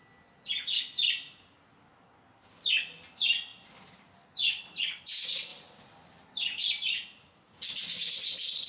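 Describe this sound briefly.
Budgerigars chirping and chattering: short, sharp, high calls in quick runs through the whole stretch.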